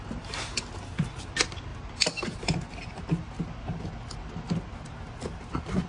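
Pliers working a spring hose clamp on a heater hose fitting: irregular small clicks and light knocks of tool and metal clamp, over a low steady hum.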